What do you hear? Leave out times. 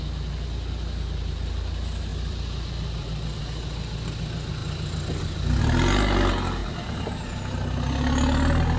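Off-road 4x4 engine running steadily while climbing a rocky track.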